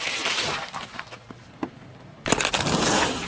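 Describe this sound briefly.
A car tyre rolling over and crushing things in a string of short clips: loud cracks and crunches, cut apart by brief dead-silent gaps.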